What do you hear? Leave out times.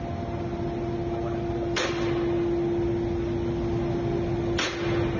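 Mercedes-AMG GT Black Series's 4.0-litre twin-turbo V8 running with the car up on a workshop lift.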